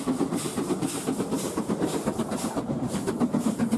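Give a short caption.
LMS Princess Coronation Class steam locomotive 6233 Duchess of Sutherland, a four-cylinder Pacific, running through at speed with a fast, even beat of exhaust. It passes underneath, and its train of coaches follows with the clatter of wheels on rail joints.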